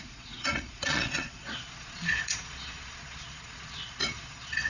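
Cookware and kitchen utensils knocking and clinking several times, the loudest about a second in; a couple of the strikes ring briefly.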